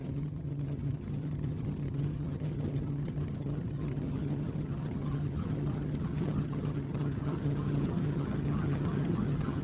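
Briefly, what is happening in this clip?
Deep, steady underwater rumble of a submarine underway, with a faint regular propeller beat.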